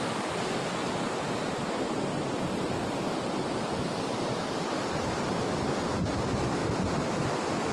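Surf breaking on a sandy beach, a steady rush of waves, with wind on the microphone and a few low thumps about five and a half and six and a half seconds in.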